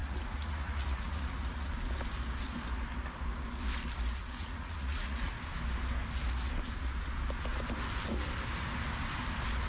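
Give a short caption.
Wind rushing over the microphone and mountain bike tyres rolling over a muddy trail, a steady rumble and hiss with occasional rattles and knocks from the bike.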